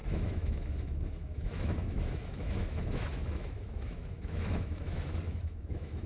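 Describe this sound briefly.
London double-decker bus on the move, heard from inside.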